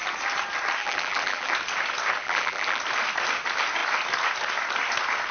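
Audience applauding: dense, continuous clapping from many people.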